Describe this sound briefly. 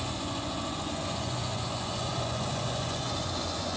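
Belarus MTZ front-loader tractor's diesel engine running steadily as it works.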